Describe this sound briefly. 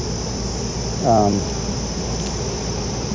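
Steady high-pitched chirring of insects.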